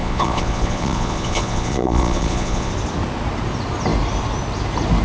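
Two dull metal clunks from a brake caliper and C-clamp being handled while the caliper pistons are pressed back, one a little after one and a half seconds in and a louder one near the end, with a few light ticks between.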